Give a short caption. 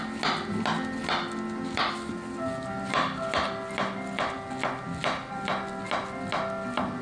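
Kitchen knife slicing a peeled banana into rounds on a wooden cutting board, the blade knocking the board with each cut.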